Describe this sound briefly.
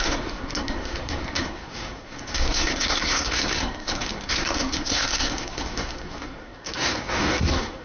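Foil trading-card pack wrappers crinkling and tearing as the packs are ripped open by hand, in several irregular bursts.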